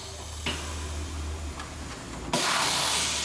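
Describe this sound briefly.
Pneumatic impact wrench on a car's wheel nuts: about four short bursts, each falling in pitch as it winds down.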